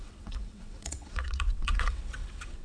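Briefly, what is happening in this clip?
Computer keyboard being typed on: faint scattered key clicks in a few short flurries.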